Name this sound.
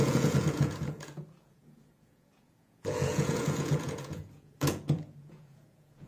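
sewing machine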